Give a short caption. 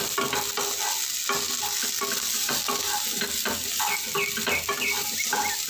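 Diced onion and green capsicum sizzling in a non-stick kadhai while a spatula stirs them, scraping and tapping against the pan.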